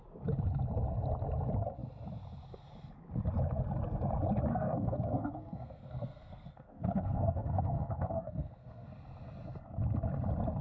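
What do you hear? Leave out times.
A diver breathing through a regulator underwater.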